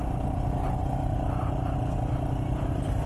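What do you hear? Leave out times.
Dirt bike engine running steadily under way on a rough dirt trail, with light clatter from the bike.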